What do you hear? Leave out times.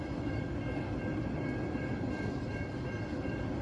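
Empty log wagons of a freight train rolling past at steady speed, a continuous rumble of steel wheels on rail with a clickety-clack over the joints. A few thin steady high tones run above the rumble.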